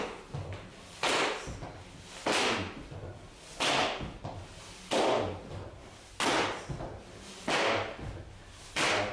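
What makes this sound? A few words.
arm swings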